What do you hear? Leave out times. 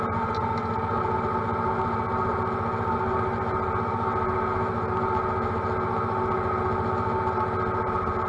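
John Deere compact utility tractor's diesel engine running steadily at working speed while mowing grass, its pitch and level holding constant.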